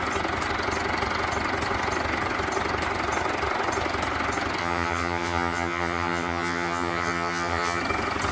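A wheeled excavator's diesel engine running steadily while it digs and loads soil.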